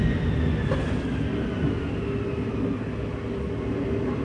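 Jet airliner engine blast running at high power: a heavy, steady roar of rushing air. A faint whine falls slowly in pitch throughout.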